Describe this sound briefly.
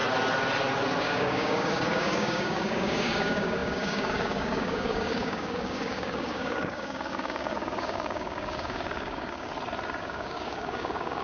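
A jet airliner passes close.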